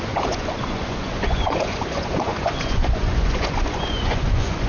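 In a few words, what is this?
wind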